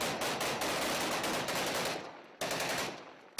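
Automatic rifle fire: a long rapid burst of about seven or eight shots a second that stops about two seconds in, followed by two shorter bursts.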